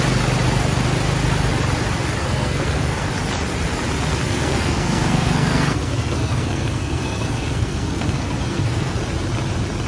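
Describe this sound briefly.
Motor scooter engines running as they ride through a flooded street, with water noise around them.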